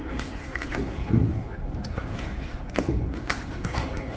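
Trading cards being handled and slid into the clear plastic pockets of a collector's binder, giving soft scattered rustles and small plastic clicks.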